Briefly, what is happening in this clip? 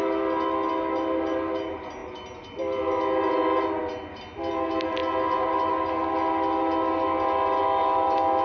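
Union Pacific 6663's Nathan K3LA five-chime air horn blowing a run of long blasts and one short blast for the crossing as the GE AC4400CW approaches.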